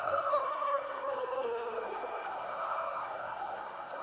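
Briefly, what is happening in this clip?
Sirens wailing: several slow rising and falling wails overlap and cross each other.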